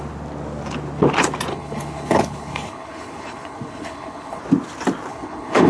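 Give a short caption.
Car doors being shut.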